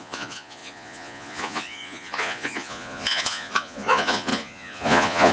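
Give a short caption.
Dishwashing at a stainless steel sink: tap water running into soapy water while plastic cups, bowls and plates clatter and knock as they are handled and scrubbed.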